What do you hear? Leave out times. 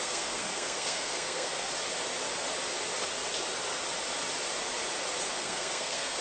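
Steady rush of water in a cider mill's apple-washing tank, with a few faint clicks.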